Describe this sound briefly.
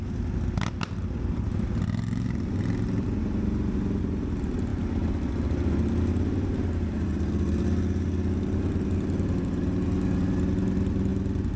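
ATV engine running and revving up and down repeatedly as the quad works over rough ground, with scattered knocks and clatter.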